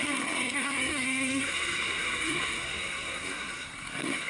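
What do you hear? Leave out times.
Motocross race bike in the 450 class, heard up close from onboard, its engine revving hard and falling off again and again as the throttle is opened and rolled off. The pitch climbs and drops in quick surges.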